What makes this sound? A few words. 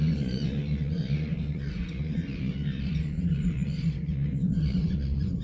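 birds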